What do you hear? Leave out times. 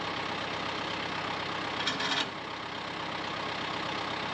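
A vehicle engine running.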